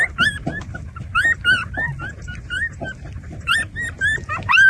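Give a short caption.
Litter of newborn puppies squeaking and whimpering while nursing.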